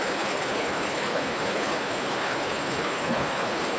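Steady, even hiss of background room noise with no speech, and one faint low thump about three seconds in.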